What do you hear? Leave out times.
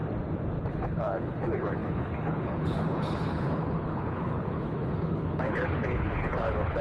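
Air traffic control radio voices, muffled and unintelligible, over a steady low hum.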